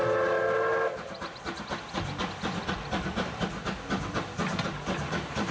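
Train whistle blowing for about a second, then the quick, even clickety-clack of a rolling train.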